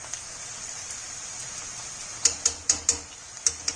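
A metal spoon clinks sharply against a steel kadhai in a quick run of about eight taps starting about halfway in, over a steady hiss of vegetables frying in oil.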